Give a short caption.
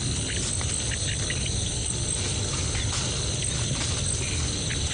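Night insects trilling steadily in high, thin tones.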